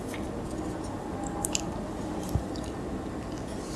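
Close-miked ASMR eating of Yupi gummy pizza candy: soft wet squishes and mouth clicks as the gummy slices are bitten and chewed. There is a small cluster of clicks about one and a half seconds in and another just under two and a half seconds in.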